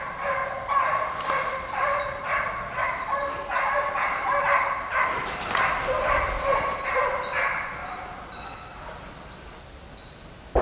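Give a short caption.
A pack of basset griffon vendéen hounds giving tongue: several voices overlap in short, repeated bays, the pack baying on a scent.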